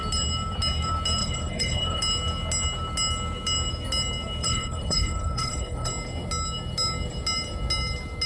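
The bell of an 18-inch-gauge live-steam locomotive ringing steadily as the engine runs past, at about two to three strokes a second. Beneath it is a low rumble of the locomotive moving on the track.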